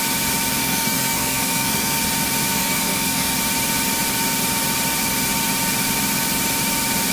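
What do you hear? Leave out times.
Cirrus SR22's engine and propeller droning steadily in flight, heard inside the cockpit as an even hiss with a few steady whining tones.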